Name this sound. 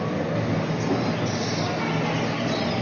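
bird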